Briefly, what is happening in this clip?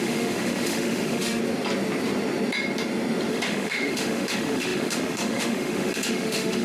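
Hand hammer striking red-hot sheet steel on an anvil.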